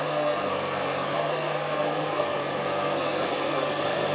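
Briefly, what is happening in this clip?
Komatsu PC350 hydraulic excavator's diesel engine running steadily under load as it digs and loads clay, its note shifting slightly as the work changes.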